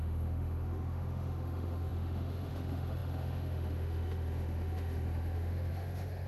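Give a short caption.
Diesel engines of heavy earthmoving machinery running steadily with a low hum.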